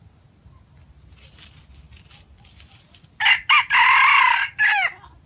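Red junglefowl cock crowing once, about three and a half seconds in: two short clipped notes, a long held note, and a short falling note at the end.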